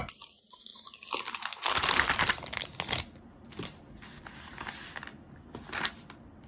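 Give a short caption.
Crinkling and tearing of plastic candy packaging being handled, cut open with scissors and peeled apart, in a run of short rustles with a few louder bursts.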